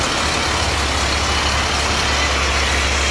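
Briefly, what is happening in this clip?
Boom truck's engine running, a steady low rumble that slowly gets a little louder.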